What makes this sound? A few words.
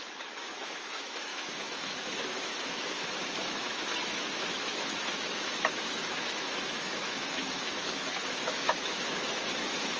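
rain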